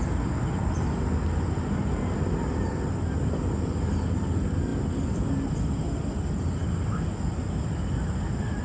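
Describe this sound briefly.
Evening outdoor ambience: a steady low background rumble.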